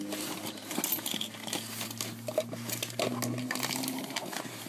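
Rustling and irregular small clicks of a hand rummaging through the contents of a large coated-canvas handbag.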